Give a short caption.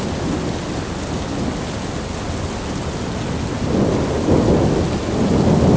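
Steady rainfall with thunder.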